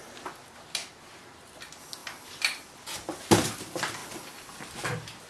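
A person moving among debris: scattered knocks, clicks and rustles, the loudest knock about three and a half seconds in.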